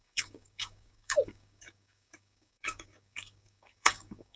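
Close-miked chewing of a mouthful of soft casserole: quiet, irregular wet smacks and clicks, the sharpest about four seconds in.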